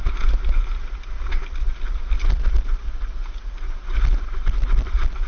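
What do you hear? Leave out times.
Wind rumble and jostling on a helmet-mounted GoPro's microphone while riding a mountain bike along a leaf-covered dirt trail.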